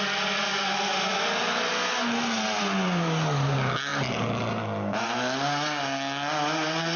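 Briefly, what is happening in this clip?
First-generation Renault Clio slalom car's engine revving hard through the cones, its pitch dipping and climbing with each lift-off and gear change.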